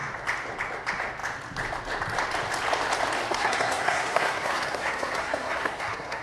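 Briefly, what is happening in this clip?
Audience applauding.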